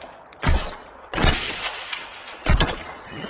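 A firefight's rifle gunfire: about six loud shots at irregular intervals over four seconds, each trailing off with an echo.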